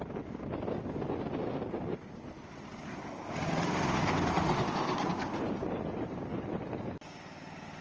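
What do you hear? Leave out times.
Jeep CJ engine working under load as it drives a front snowplow blade through snow, with the rush of thrown snow.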